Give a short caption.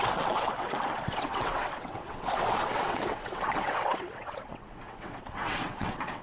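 Water sloshing and splashing in irregular surges as people wade through a river in waders and drag a shot deer through the water alongside an inflatable raft.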